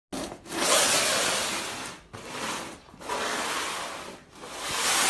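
A small box scraping and rubbing along a laminate floor as a cat squeezes into it, a rushing scrape that swells and fades in long strokes, starting about half a second in.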